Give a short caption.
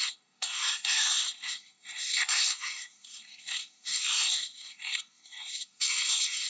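Jaguar giving its sawing call.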